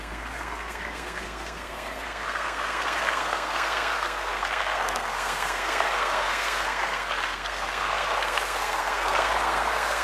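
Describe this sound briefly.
An SUV driving slowly over a rough, grassy field: a steady low engine hum under a rushing, crackly hiss of tyres and dry grass brushing beneath the car, rising and falling in level.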